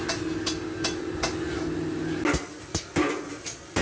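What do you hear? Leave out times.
Oxy-fuel cutting torch hissing steadily as it cuts round griddle blanks from steel plate.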